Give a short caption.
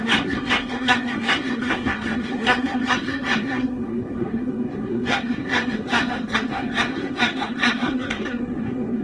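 Hacksaw cutting through a steel horseshoe held in a vise, in fast, even rasping strokes.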